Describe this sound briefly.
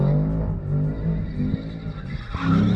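Red Chevrolet Camaro doing donuts, its engine revving up and down in repeated surges while the rear tyres screech and smoke.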